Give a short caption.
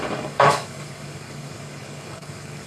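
Stainless steel saucepan and metal colander knocking and clattering as boiled potatoes are drained.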